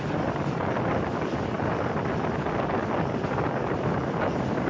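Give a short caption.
Wind rushing over the microphone held outside the Karakoram Express passenger train as it runs at speed, with the train's steady running noise beneath.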